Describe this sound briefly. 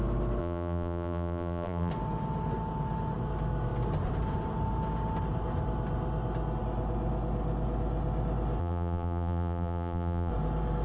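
A 2001 John Deere 200LC excavator heard from inside its cab. Its diesel engine runs steadily while the hydraulics work the boom and bucket and swing the machine. A whine comes and goes and changes pitch several times as the controls are moved.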